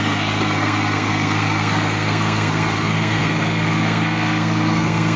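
Swaraj 744 FE tractor's diesel engine running steadily at constant speed while hitched to a loaded trolley that is stuck in the mud.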